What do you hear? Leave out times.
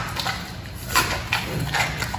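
Giant panda biting and chewing bamboo shoots.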